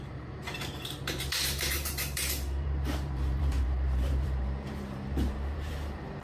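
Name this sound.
tile setting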